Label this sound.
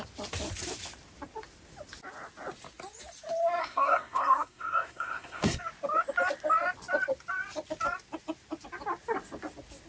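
chicken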